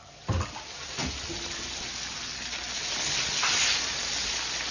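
Food dropped into a frying pan of hot oil, with a knock or two as it lands, then loud, steady sizzling and spitting that builds over the next few seconds.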